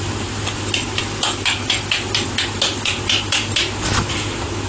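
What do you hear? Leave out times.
Hands patting a potato-stuffed ball of wheat dough flat.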